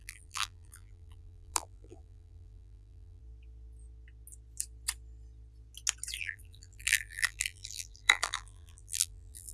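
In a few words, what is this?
slime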